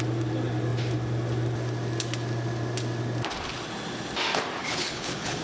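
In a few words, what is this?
wood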